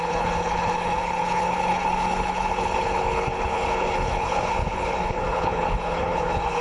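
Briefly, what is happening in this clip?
Kawasaki Zephyr's air-cooled inline-four engine running steadily on the road, its pitch drifting slowly up and down with the throttle.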